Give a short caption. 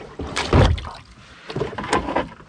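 Paddling a plastic fishing kayak: irregular paddle strokes and splashes, mixed with knocks of the paddle and gear against the hull.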